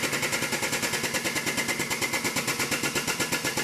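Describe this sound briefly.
Hydraulic press pump running with a fast, even pulsing while the ram crushes apples. The pulsing grows more distinct.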